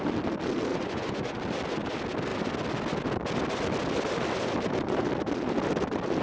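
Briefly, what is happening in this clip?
Steady wind rush buffeting the microphone of a camera on a moving motorcycle, mixed with the motorcycle's running noise.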